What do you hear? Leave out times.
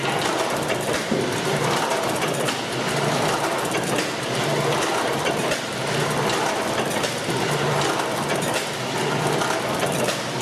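CCP HP-600F automatic horizontal pillow packing machine running.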